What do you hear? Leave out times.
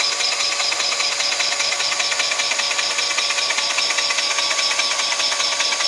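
Single-cylinder Lego vacuum engine clattering very fast, driven by suction from a vacuum cleaner whose motor whines steadily underneath.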